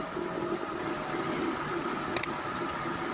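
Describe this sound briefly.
TV-16 benchtop lathe running while a twist drill in the tailstock bores a small brass part, the motor and cutting giving steady tones over a machine noise.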